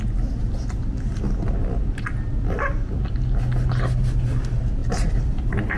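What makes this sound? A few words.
dog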